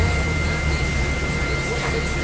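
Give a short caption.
Interior of a NovaBUS LFS city bus on the move, heard from the front seat.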